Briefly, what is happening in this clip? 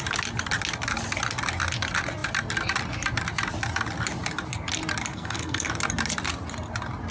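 Mixing balls rattling inside aerosol spray-paint cans as they are shaken to mix the paint.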